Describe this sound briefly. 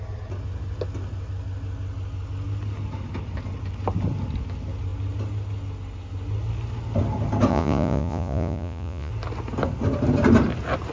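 A Ram Rebel pickup's engine runs low and steady as the truck crawls over a rocky ledge.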